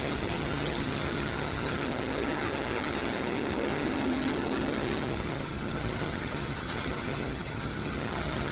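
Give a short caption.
A freight train of tank wagons approaching and passing close by. The locomotive's steady hum grows louder.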